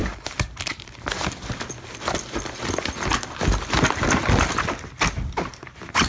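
A black fabric backpack being handled and packed: rustling cloth and papers with irregular knocks and clinks of its zipper pulls and buckles.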